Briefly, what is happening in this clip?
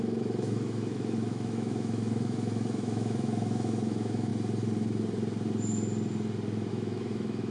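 A motor vehicle engine running steadily as a low hum, slowly fading away.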